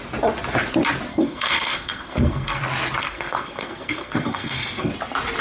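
Small clicks, taps and rustles of plastic toy capsules and wrappers being handled on a wooden table, with a dull knock about two and a half seconds in.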